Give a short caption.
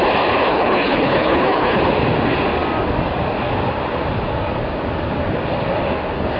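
GE CF6-80E1 turbofans of an Airbus A330-300 on the landing rollout: a steady engine whine whose high tone slowly falls in pitch.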